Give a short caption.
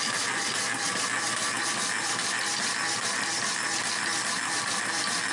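Restored Keller Jefferson model 601 power hacksaw running, its blade sawing through 1 1/8-inch aluminum bar: a steady, even mechanical sawing noise.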